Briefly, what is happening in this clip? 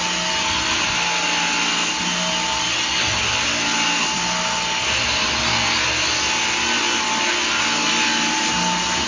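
G-Tech cordless vacuum cleaner running steadily, its motor giving a constant whine over a rushing hiss of air.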